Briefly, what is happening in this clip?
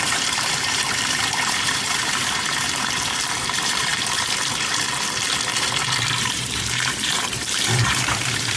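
LG top-load washer filling: water pours and splashes into the tub in a steady rush.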